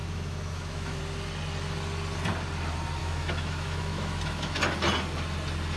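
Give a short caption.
Heavy excavator diesel engine running steadily under load.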